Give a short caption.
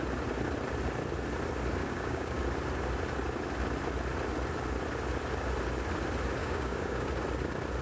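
Both Pratt & Whitney R-1830 Twin Wasp radial engines of a PBY Catalina running steadily on the ground, their propellers turning, giving an even, unbroken drone.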